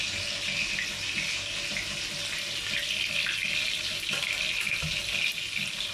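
Kitchen tap running with a steady rush of water.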